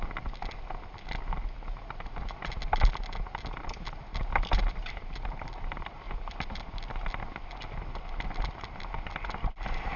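Mongoose mountain bike rolling over a rough walkway, its frame and parts rattling and clicking irregularly over a low wind rumble. Near the end the clatter gives way to a steadier hiss of tyres on smooth asphalt.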